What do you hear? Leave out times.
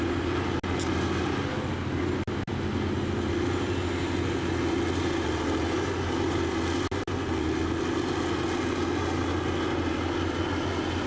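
Heavy diesel engines of a tracked excavator and a dump truck running steadily under load while soil is dug and loaded, with an occasional sharp metallic clank.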